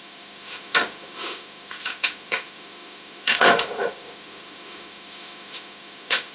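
Spectrum Noir alcohol markers being handled and swapped, giving a scattering of sharp plastic clicks and clacks. The loudest is a quick double clack about halfway through, with one more click near the end.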